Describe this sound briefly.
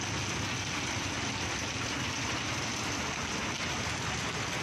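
Heavy rain falling steadily: a dense, even hiss with scattered sharp ticks.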